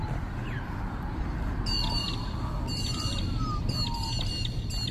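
Birds calling: a high, intricate chattering phrase repeated four times about a second apart, starting about two seconds in, over fainter whistles that fall in pitch.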